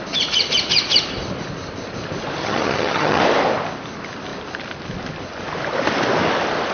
Marseille, France - Marseille Veyre - calanque - ambiance
Marseille
Parc National des Calanques de Marseille-Veyre
Ambiance
France métropolitaine, France, 21 August, 10:00